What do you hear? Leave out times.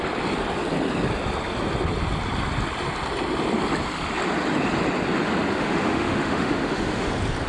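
Steady rush of river water mixed with wind buffeting the microphone.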